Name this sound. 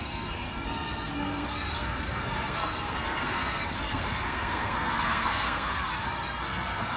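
electric train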